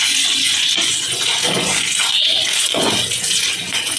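Green chillies and ginger sizzling in hot mustard oil in a pan, stirred with a wooden spatula that scrapes and taps against the pan, with a sharp tap about half a second in.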